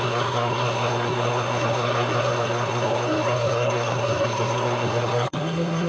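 Monarch model K engine lathe running steadily with a constant mechanical hum while a center drill is fed into the end of spinning steel stock. About five and a half seconds in, the sound cuts out for an instant and the lathe's hum resumes with a slightly higher tone.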